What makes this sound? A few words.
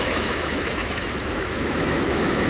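ocean waves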